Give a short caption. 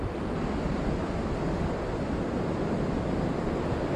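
Ocean surf surging and breaking against a lava-rock ledge, a continuous wash of water with a few louder swells, with wind buffeting the microphone.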